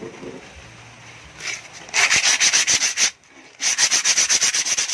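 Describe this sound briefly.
Sandpaper rubbed by hand over a rusty perforated steel speaker grille, sanding the rust off in quick back-and-forth strokes. The strokes come in long runs with two brief pauses.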